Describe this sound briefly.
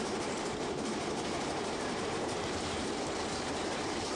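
Passenger train heard from aboard as it runs through a tunnel and out along a curve: a steady rumble and clatter of wheels on rail.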